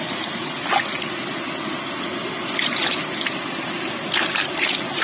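Water sloshing and splashing in a plastic bucket as a hand stirs among live caught fish, with short splashes about a second in, around three seconds, and several near the end, over a steady rush of water.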